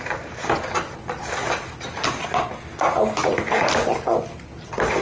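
A slime kit's box being handled and pulled open: irregular clicks, knocks and rustles of the packaging, busiest about three to four seconds in.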